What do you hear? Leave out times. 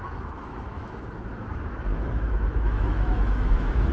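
Road traffic on a street.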